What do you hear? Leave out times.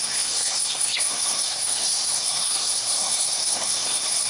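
A steady, high-pitched chorus of field insects such as crickets.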